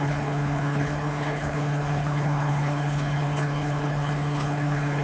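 A steady mechanical hum at one low pitch that does not change, from machinery running aboard the boat.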